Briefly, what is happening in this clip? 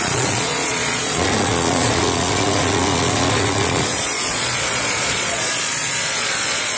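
Electric bench buffing machine running, its white buffing wheel polishing the plastic lens of an oxidised, foggy car headlight.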